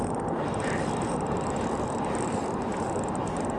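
Spinning reel being wound steadily to retrieve the lure, a continuous mechanical whirr with fine gear ticking.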